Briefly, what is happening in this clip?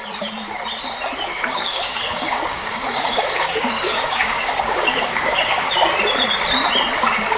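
Small shallow stream babbling over stones.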